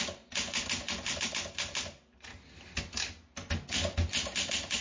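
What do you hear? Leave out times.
Olympia SM3 portable manual typewriter being typed on.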